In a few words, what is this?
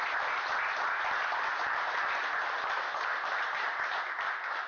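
applause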